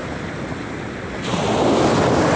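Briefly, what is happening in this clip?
Ocean surf washing onto a beach.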